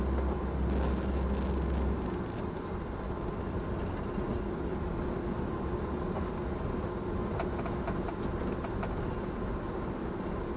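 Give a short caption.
Steady road and engine noise of a moving vehicle.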